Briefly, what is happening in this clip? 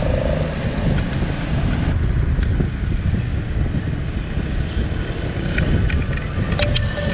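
Road traffic and a steady rumble of wind on the microphone.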